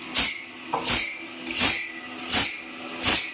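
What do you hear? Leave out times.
Automatic bandsaw blade sharpener grinding a sawmill band blade tooth by tooth.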